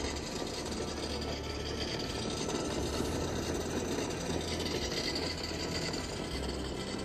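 Radio-controlled scale crawler's electric motor and gear drivetrain running under load, with snow scraping and churning as the wheel-less front axle hub digs into the snow.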